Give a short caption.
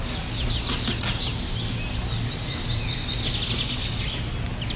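Outdoor ambience: a steady low wind rumble on the microphone with small birds chirping and trilling on and off throughout.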